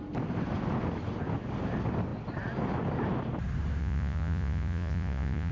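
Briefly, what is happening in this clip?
Wind buffeting the microphone aboard a ferry on open water.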